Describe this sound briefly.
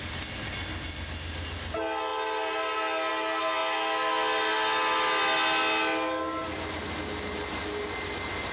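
Diesel freight locomotive's air horn sounding four long blasts, the third a little shorter, over the steady low rumble of the locomotives' diesel engines as the train approaches.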